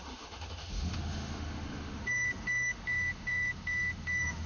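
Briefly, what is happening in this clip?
A short chime.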